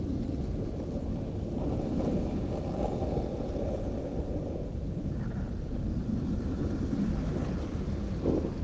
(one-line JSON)
{"title": "hohensaaten/oder: groyne - the city, the country & me: drift ice", "date": "2016-01-04 13:56:00", "description": "oder river freezing over, pieces of ice mutually crushing each other\nthe city, the country & me: january 4, 2016", "latitude": "52.87", "longitude": "14.15", "altitude": "2", "timezone": "Europe/Berlin"}